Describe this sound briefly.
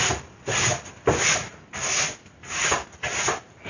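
Broom sweeping a plywood floor.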